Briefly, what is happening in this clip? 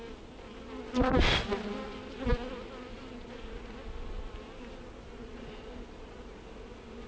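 Honeybees buzzing around an opened hive, a steady hum. Several sharp knocks cut through it.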